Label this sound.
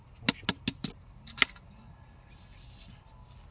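plastic jar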